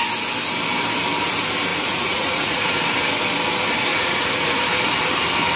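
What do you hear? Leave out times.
Band sawmill running and cutting lengthwise through a large log, a steady sawing noise.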